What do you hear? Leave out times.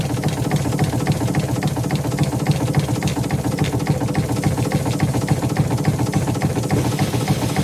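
Steam engine of a steam launch running at a steady pace.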